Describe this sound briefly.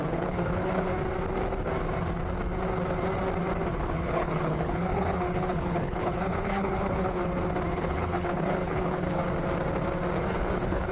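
DJI Phantom quadcopter's electric motors and propellers, heard from a camera mounted on the drone itself: a loud steady whine as it lifts off and flies.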